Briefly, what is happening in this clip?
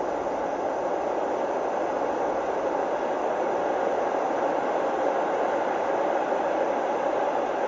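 Distant PKP ET22 electric locomotive hauling a freight train on the approach: a steady noise that slowly grows louder as the train draws nearer.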